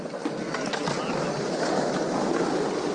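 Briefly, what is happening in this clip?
Skateboard wheels rolling on concrete, with sharp clacks of the board.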